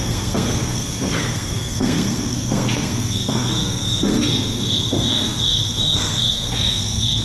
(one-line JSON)
{"title": "Tunnel, Ballwin, Missouri, USA - Koridorius", "date": "2020-09-27 09:41:00", "description": "Recording from within a low 90 year old tunnel that passes under train tracks. A cricket marks time like the ticking of a clock. Biophonic and anthrophonic sounds captured internal and external to the corridor. Internal: cricket, footsteps. External: birds, katydids, airplane, voices.", "latitude": "38.54", "longitude": "-90.57", "altitude": "135", "timezone": "America/Chicago"}